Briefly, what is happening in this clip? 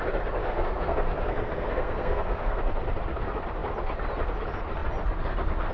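Train running along the track: a continuous loud rumble and rattle of wheels on rail.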